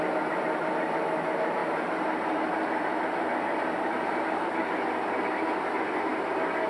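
A 2.2 kW brushed DC motor driving a DIP-300 lathe runs steadily after start-up, together with the hum of three heat guns wired in series as ballast to limit the motor's start-up current. The sound is an even mechanical running with a few steady tones and no change in level.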